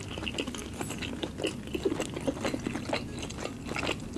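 A person chewing a mouthful of food close to the microphone: soft, irregular clicks and small crunches, a few each second.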